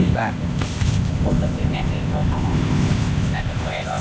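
Street traffic: a steady low engine rumble from passing motor vehicles, with brief snatches of nearby voices in the first second.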